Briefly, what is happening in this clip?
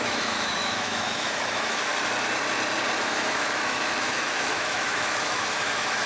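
Yamaha Grizzly 450 ATV's single-cylinder four-stroke engine running steadily, its pitch drifting only a little.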